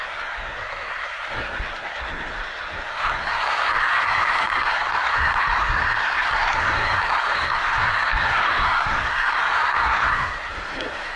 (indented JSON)
{
  "title": "Venice, Italy - Canal hidrophone recording",
  "date": "2012-09-18 14:24:00",
  "description": "underwater vibrations of boat traffic and people walking",
  "latitude": "45.43",
  "longitude": "12.33",
  "altitude": "8",
  "timezone": "Europe/Rome"
}